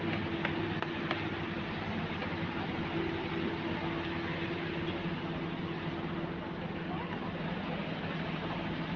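Busy crowd of guests talking over one another, with a constant low droning hum beneath and a few light clicks near the start.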